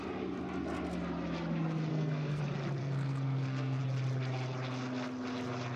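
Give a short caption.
Hawker Hurricane's Rolls-Royce Merlin V12 engine and propeller droning in flight overhead.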